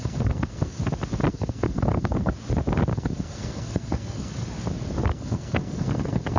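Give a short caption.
Wind buffeting the microphone: a loud, uneven rumble broken by frequent gusty crackles.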